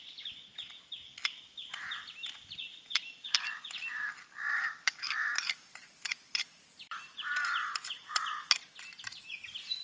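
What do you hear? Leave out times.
Birds and chickens calling over and over, short repeated calls with a thin high trill behind them.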